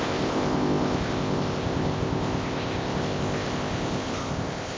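Ocean surf breaking and washing over coastal rocks: a steady, dense rush of crashing waves.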